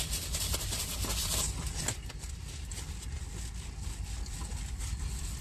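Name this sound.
eating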